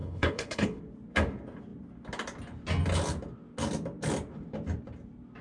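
Screwdriver backing a screw out of a furnace's sheet-metal blower housing: irregular short bursts of metal clicking and scraping.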